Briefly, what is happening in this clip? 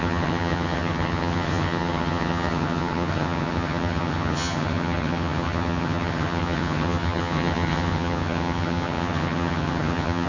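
NR class diesel-electric locomotive (GE Cv40-9i) running steadily while it creeps up to the carriages to couple, with a faint wavering whine over the engine and a few light clicks.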